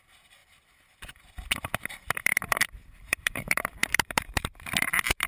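Loud, dense crackling, rubbing and knocking on the camera's microphone, starting about one and a half seconds in after a fairly quiet opening: handling noise from the camera being moved.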